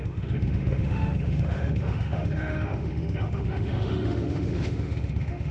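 Several voices shouting and calling out at some distance, one after another, over a steady low rumble.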